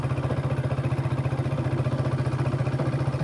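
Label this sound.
boat engine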